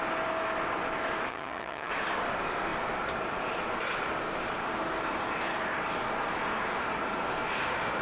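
Boeing 767-300ER's twin General Electric CF6 jet engines running at takeoff thrust during the takeoff roll: a steady rushing noise with faint steady whining tones through it. A short sharp click about four seconds in.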